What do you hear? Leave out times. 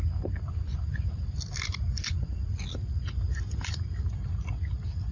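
Young macaques biting and chewing crisp cucumber: a few sharp, separate crunches.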